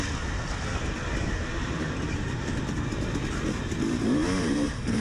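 2017 KTM 300XC's two-stroke engine running hard under the rider's throttle over a rough dirt track, its pitch wavering, with a quick rev up and back down about three and a half to four and a half seconds in.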